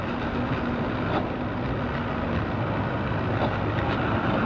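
Twin outboard motors running slowly, a steady low hum as the boat eases in toward the dock.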